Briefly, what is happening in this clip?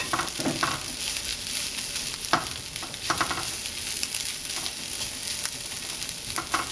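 Diced onions sizzling in a nonstick frying pan, with a steady high hiss, while a spatula stirs and scrapes them around in irregular strokes. The onions are nearly done, soft and translucent.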